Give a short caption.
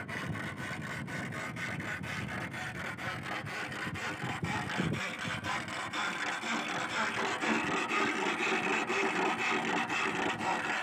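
Iron bar being rubbed and rasped in a steady, rapid scraping. This is the noise used to drive sasing sea worms up out of their burrows in the sand.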